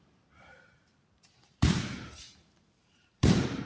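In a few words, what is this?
punching bag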